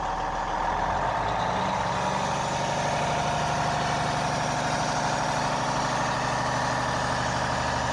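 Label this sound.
truck engine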